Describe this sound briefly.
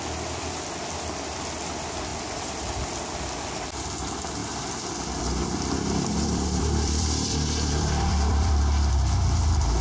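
Heavy rain falling steadily on a wet concrete alley, a constant hiss of drops.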